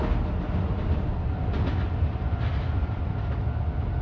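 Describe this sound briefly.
Keisei Oshiage Line trains running close by on a curve: loud, continuous wheel-on-rail and traction noise.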